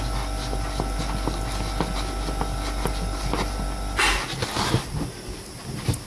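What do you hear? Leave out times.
Paasche AB Turbo airbrush's air turbine spinning up with a rising whine over the hiss of air.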